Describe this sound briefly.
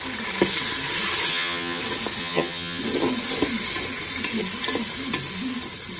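Chopped tomatoes frying in hot oil with onions and green chillies in a metal pot, sizzling while a metal spoon stirs them, scraping and knocking against the pot.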